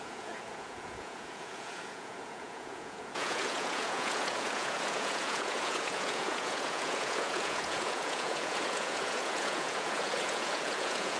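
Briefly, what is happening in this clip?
Steady rush of flowing stream water.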